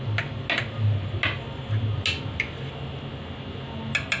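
A knife cutting a slice of sponge cake on a ceramic plate, with about eight short, sharp clicks and taps, irregularly spaced, as the blade touches the plate. A low steady hum runs underneath.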